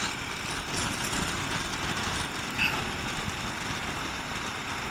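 Motorcycle on the move, a steady mix of engine and wind noise.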